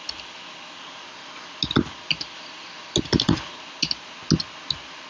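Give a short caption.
Computer keyboard keys being typed, faint and uneven: single taps and short quick runs of clicks.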